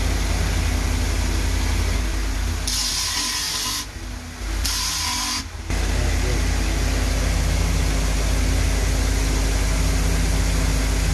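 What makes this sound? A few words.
bench grinder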